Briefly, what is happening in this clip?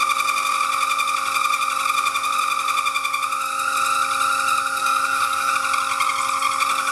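Solid carbide end mill cutting a slot into a metal block on a milling machine: a steady, high singing whine that wavers and creeps slightly upward in pitch, over the machine's steady running hum.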